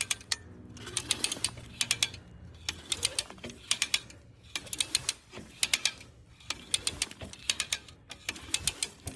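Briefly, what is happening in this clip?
Hand-operated cable come-along winch being ratcheted.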